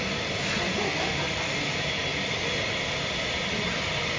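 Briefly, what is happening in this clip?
Steady jet-aircraft rumble with a thin high whine held over it, the continuous engine noise of an airport apron.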